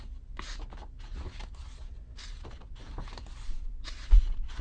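Pages of an album photo book being turned by hand: a run of short paper swishes and rustles, with two dull thumps near the end as the book is handled.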